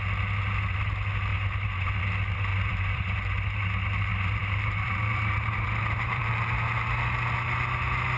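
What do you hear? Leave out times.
Yamaha R1 sportbike's engine droning at a steady cruising speed under heavy wind rush, heard from a camera mounted on the moving bike.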